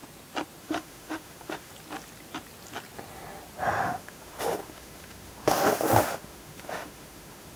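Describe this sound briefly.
Close-up eating sounds of jajangmyeon (black-bean-sauce noodles): wet chewing and mouth clicks, broken by several short, loud slurps of noodles.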